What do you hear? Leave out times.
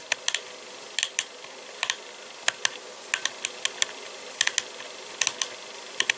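Sharp plastic clicks of a CRT 279 UV mobile radio's controls, operated over and over at an uneven pace, sometimes in quick pairs, as its menu is stepped through item by item. A faint steady hum runs underneath.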